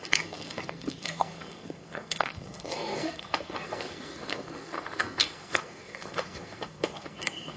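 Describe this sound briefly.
A person eating by hand, close to the microphone: chewing and lip-smacking through mouthfuls of jeera rice with chickpeas and paneer, heard as many irregular wet clicks and smacks.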